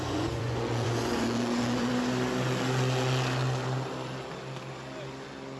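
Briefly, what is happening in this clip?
Two heavy diesel semi-truck engines at full throttle as the lumber-loaded rigs race side by side from a standing start, their pitch climbing slowly under the heavy load.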